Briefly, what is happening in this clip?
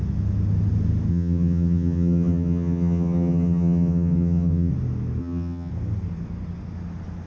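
Road traffic passing close through an intersection.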